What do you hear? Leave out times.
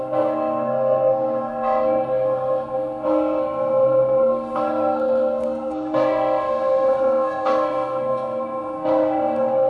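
Augustin.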